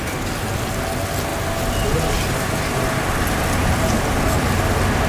bad freienwalde/oder: uchtenhagenstraße - the city, the country & me: street ambience
mic in the window, street ambience, rustling leaves, church bells
the city, the country & me: january 4, 2015
Bad Freienwalde (Oder), Germany, 4 January 2015, ~12:00